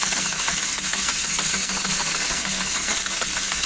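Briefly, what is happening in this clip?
Tape recorder rewinding at high speed: a steady motor hum under loud tape hiss with rapid fine ticking.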